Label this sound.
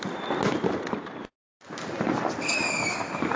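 fireworks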